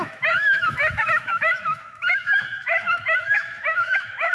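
Hunting dogs giving tongue on a rabbit's scent: high, quick, overlapping yelps, repeated without a break.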